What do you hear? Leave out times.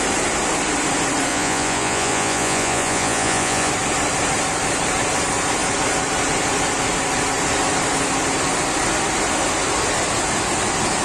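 Steady, loud machinery noise of a ship's engine room, where the auxiliary diesel generator engines are running.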